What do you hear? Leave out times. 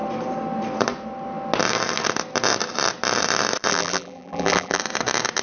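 Arc welding a steel exhaust pipe extension with a wire-feed welder: a steady hum.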